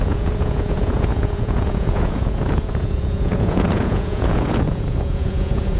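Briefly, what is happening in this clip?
Quadcopter motors and propellers buzzing steadily, heard from the drone's own onboard camera, with a heavy rumble of air buffeting the microphone.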